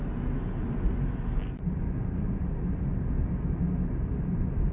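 Steady low rumble of a moving vehicle heard from inside it, with a faint click about two seconds in.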